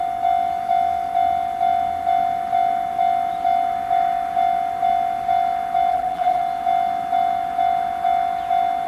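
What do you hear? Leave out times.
Railway level crossing warning bell ringing with a steady repeating ding.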